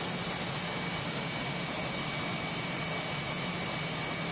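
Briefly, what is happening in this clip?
Twin turbofan engines of an F/A-18D Hornet running on the ground: a loud, steady rushing noise with several high, steady whines.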